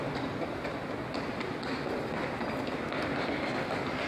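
An audience applauding: a steady patter of clapping with a few sharper, louder claps.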